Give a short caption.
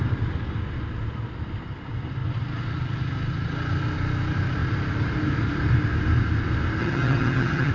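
Motorcycle engine running while riding along, with a steady rumble and road noise.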